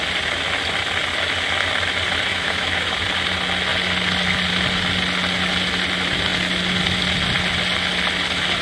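Steady hiss of a strong water jet from a garden hose spraying onto a lawn, with a low steady hum underneath.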